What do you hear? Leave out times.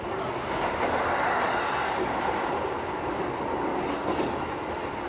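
Running noise inside a Sanyo Electric Railway 6000 series train under way, with the wheels clacking over rail joints at irregular intervals over a steady rumble.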